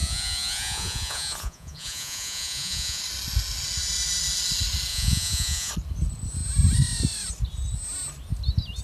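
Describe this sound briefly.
Hydraulic RC excavator working: its pump and motors whine, sliding up and down in pitch as the boom and bucket move.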